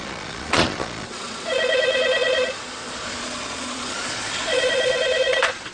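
A car door is shut with a single loud thump about half a second in. Then a desk telephone rings twice, each ring a trilling, rapidly pulsing tone about a second long, with a two-second pause between them.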